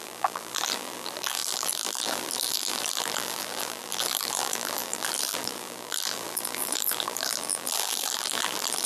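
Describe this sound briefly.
Plastic bag of polyester fiberfill crinkling and rustling as hands pull out and tear off small tufts of stuffing, in irregular bursts with short pauses.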